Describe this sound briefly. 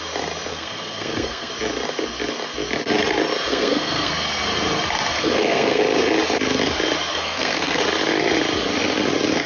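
Philips electric hand mixer running, its twin wire beaters whipping egg whites in a plastic bowl toward stiff peaks.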